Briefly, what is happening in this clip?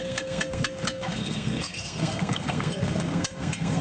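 Metal spatula scraping and clinking against a large flat iron griddle as a heap of egg fried rice is stirred and turned.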